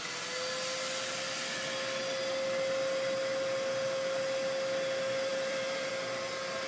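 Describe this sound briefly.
Dyson upright vacuum cleaner running without its washable foam filter, drawing air through its hose.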